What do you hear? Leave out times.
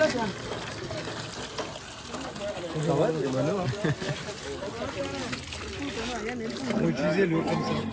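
Water pouring from the spout of a hand-cranked flywheel well pump into a bucket, under people talking throughout.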